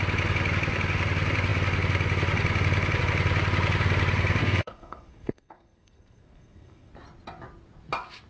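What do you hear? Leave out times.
Small 5.5 hp petrol engine running steadily at a constant speed, driving a horizontal fish-feed pellet machine.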